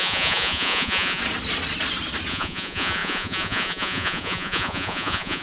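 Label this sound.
paper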